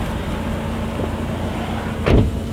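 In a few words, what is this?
car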